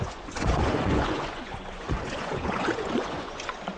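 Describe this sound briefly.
Kayak paddling down a river: the steady rush and splash of moving water around the hull and paddle.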